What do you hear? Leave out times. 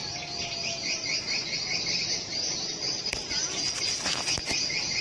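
A steady, shrill chorus of insects trilling high up.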